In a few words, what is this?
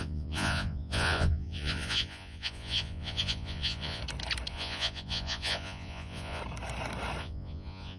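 plastic container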